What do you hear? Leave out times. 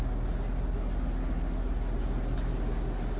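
A riverboat's engine running with a steady low drone.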